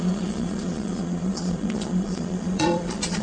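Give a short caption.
Raw ground-meat loaf mixture being scooped from a steel bowl and pressed into a metal loaf pan by a gloved hand: soft squishing and small taps.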